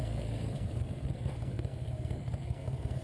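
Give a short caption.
1966 Triumph TR6R Trophy's 650cc vertical-twin engine running under way on the road, its pitch shifting a few times as the rider changes speed.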